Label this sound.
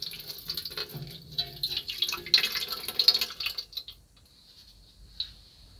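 pouring liquid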